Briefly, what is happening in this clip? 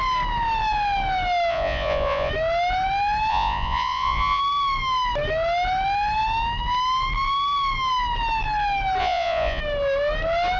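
Police car siren in a slow wail.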